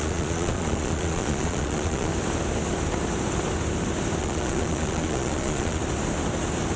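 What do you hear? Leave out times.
Boeing Stearman biplane's radial engine and propeller running steadily under power in a climb, with the rush of the open-cockpit slipstream on the microphone.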